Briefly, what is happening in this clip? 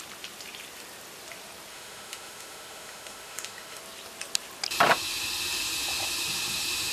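Chopped walnuts scraped off a wooden cutting board into a bowl, with small clicks and taps.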